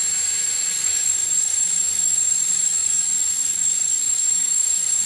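Hexacopter's six electric motors and propellers running steadily in a hover: an even, high whir with a thin steady whine.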